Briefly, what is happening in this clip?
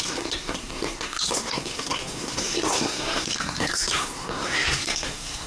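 Close-miked eating and food-handling sounds in a string of short bursts: packaging crinkling and tearing, potato chips crunching, and soft jelly candy being handled.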